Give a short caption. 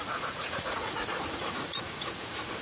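A dog panting, with scattered small clicks and rustles.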